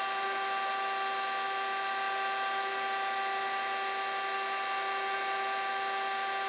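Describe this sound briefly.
K.O. Lee 6×18 hydraulic surface grinder running with its spindle turning and the hydraulics on, giving a steady whine made of several fixed tones that holds even throughout. It runs smoothly and sounds great.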